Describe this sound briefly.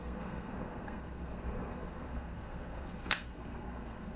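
A few light clicks and taps from handling a hot glue gun and a wooden stick over a cutting mat.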